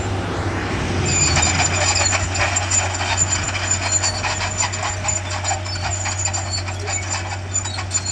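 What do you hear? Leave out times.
Diesel engine of a bulldozer working dirt, running steadily with a constant deep hum.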